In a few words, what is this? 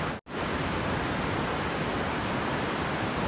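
waterfall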